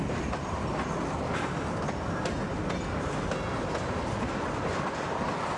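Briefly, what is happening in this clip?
Norfolk Southern freight train's covered hoppers and tank cars rolling steadily past close by, steel wheels clicking over the rail joints.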